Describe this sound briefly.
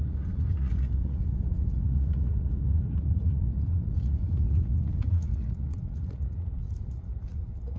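Car driving slowly along a road: a steady low rumble of engine and tyre noise.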